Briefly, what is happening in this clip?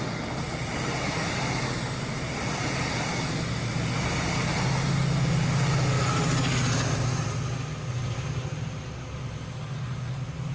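Passenger train hauled by Class 68 diesel-electric locomotive 68029 passing at speed. A steady low diesel drone is joined by a growing rush and rumble of wheels on rail as the train approaches.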